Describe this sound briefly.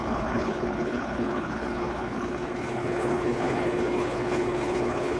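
Compact Kubota tractor's diesel engine running steadily, heard from the operator's seat while hauling a loader bucket of gravel.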